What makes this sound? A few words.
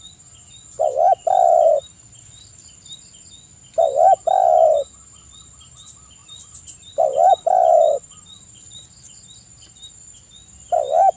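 dove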